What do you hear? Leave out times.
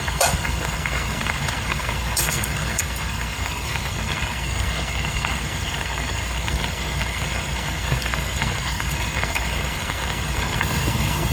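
Spicy pollack stew bubbling at a boil in a pan, with a few sharp clinks of utensils against the pan.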